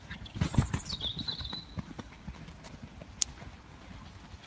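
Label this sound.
horse hooves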